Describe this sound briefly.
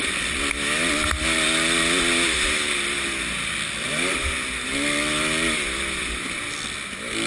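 Motocross bike engine at race pace, repeatedly revving up and dropping back as the rider works the throttle and gears, with wind rushing over the microphone. A few sharp knocks cut through.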